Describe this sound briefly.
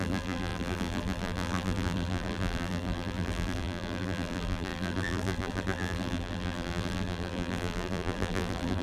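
A string of coal hopper cars rolling steadily past at close range, their steel wheels rumbling on the rails and clicking over the rail joints.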